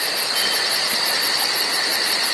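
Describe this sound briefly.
Steady night-insect ambience.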